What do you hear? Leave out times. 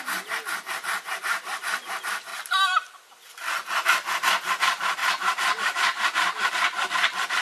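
Wood being sawn by hand: a few sharp knocks on wood.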